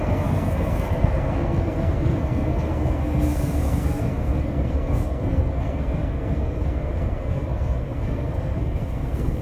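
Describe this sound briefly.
Inside a Tobu 8000-series electric train's motor car: a steady rumble of traction motors and wheels on the rails.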